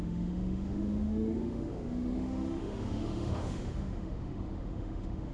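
The S10's turbocharged big-cam engine accelerating, heard from inside the cab, its note climbing as the revs rise. About three seconds in, a short hiss cuts in as the climb ends.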